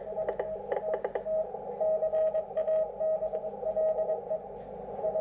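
Morse code from an HF amateur radio station: a single tone keyed on and off in dots and dashes over receiver hiss, clearest in the middle and again near the end, with frequent sharp crackles of static.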